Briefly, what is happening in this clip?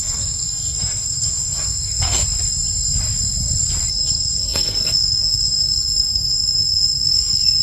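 Steady high-pitched drone of an insect chorus, two tones held without a break, over footsteps on a sandy path at a walking pace and a low rumble.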